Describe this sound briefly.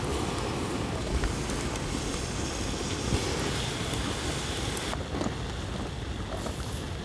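Shellfish sizzling on a wire grill over a charcoal fire: a steady hiss with scattered small pops.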